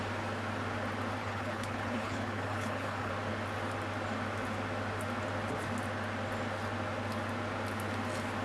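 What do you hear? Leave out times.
Steady machine hum with a few light clicks of a wooden spatula working paste onto salmon in a plastic dish.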